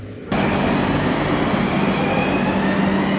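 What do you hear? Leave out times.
Electric passenger train accelerating.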